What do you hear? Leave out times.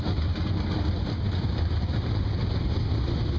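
Several dirt-track race car engines idling together in a steady low rumble as the cars roll slowly through the staging area.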